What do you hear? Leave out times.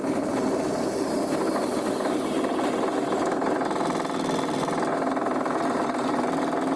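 Drill press motor running with a steady hum as a wide bit bores holes into a pumpkin.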